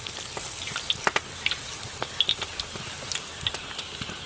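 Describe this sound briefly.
Battered pumpkin flowers deep-frying in hot oil in a wok: a loud sizzle with dense crackling pops.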